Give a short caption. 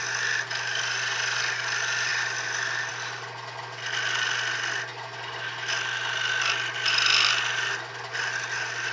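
Turning tool cutting a thin hard maple spindle on a wood lathe: a steady scraping hiss that breaks off briefly a dozen or so times and resumes, over the lathe motor's steady low hum.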